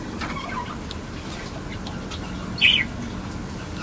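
Budgerigar chirping: a few faint, short, high chirps, with one clearer chirp about three seconds in.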